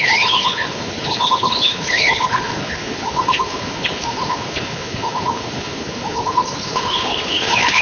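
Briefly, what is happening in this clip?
Birds calling.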